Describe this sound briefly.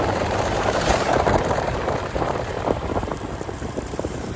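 Motorcycle running along with wind rushing over the microphone and a steady low engine hum.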